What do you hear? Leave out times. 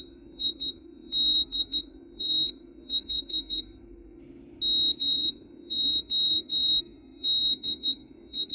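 Small buzzer driven by a Raspberry Pi Pico microcontroller, beeping out Morse code: a high-pitched tone keyed on and off in short and longer beeps, grouped, with pauses between the groups.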